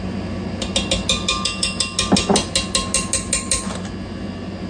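A utensil rapidly clinking against the rim of a jar, about five sharp taps a second for some three seconds, knocking thick mole paste off into the blender.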